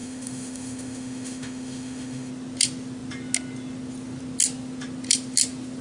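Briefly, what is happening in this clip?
Sharp clicks in quick succession, some of them doubled, in two bursts.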